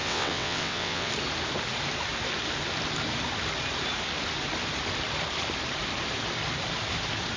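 Steady rush of a small forest stream flowing well, with a few faint ticks and snaps over it.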